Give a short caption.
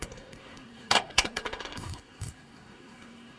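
Torque wrench and metal hand tools clicking and clinking as the engine protection bar bolts are tightened to spec.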